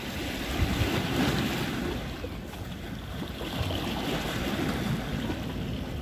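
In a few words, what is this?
ocean waves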